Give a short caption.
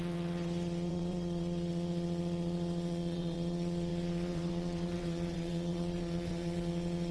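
Multirotor drone's propellers and motors humming steadily from on board.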